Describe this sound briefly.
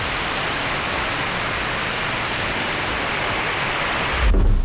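The Rain Vortex, a tall indoor waterfall, pouring through the roof into its basin: a constant, even rush of falling water.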